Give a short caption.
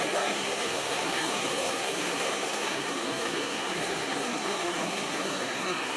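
Handheld hair dryer running steadily as hair is blow-dried: a continuous, even rush of air with a faint steady whine from its fan, unbroken throughout.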